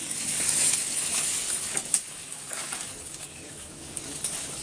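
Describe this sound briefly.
Tropical forest ambience: a steady high-pitched insect drone that swells and fades.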